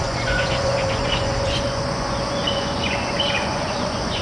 桃米里, Puli Township, Nantou County - Birds singing
In the stream, Traffic Sound, Birds singing
Zoom H2n MS+XY
Puli Township, Nantou County, Taiwan, October 2015